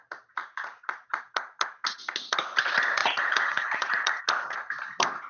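Applause heard over a video call at the end of a talk. It starts as separate claps about four a second, thickens as more people join in, and thins out near the end.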